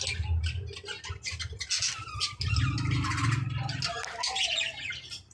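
A roomful of caged small parrots chirping and tweeting, many short high chirps overlapping throughout. There is a low hum in the middle and a single sharp click near the end.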